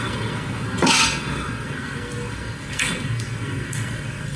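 Stainless steel bowl and steel grinder jar knocking together: one loud clank about a second in, then two light clinks, as softened boiled vegetables are tipped from the bowl into the jar.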